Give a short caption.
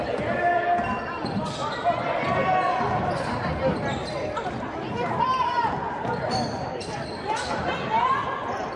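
Basketball dribbled on a hardwood gym floor during play, amid the voices of players and spectators in the gym.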